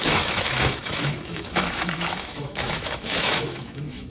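Rustling, crinkling handling noise, then near the end a sharp metallic clank that rings briefly, as the aluminium tiers of a manti steamer pot are handled.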